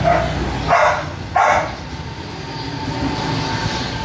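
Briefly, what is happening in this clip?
A steady low rumble.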